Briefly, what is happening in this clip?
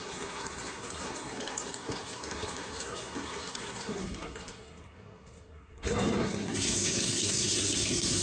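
Fisher & Paykel WL8060P1 washing machine filling with water.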